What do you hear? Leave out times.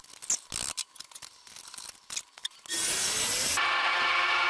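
Scattered clinks and knocks of a steel workpiece and wrench being handled in a milling vise.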